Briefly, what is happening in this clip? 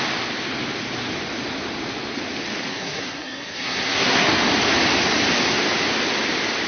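Small Mediterranean waves breaking and washing up a sandy beach.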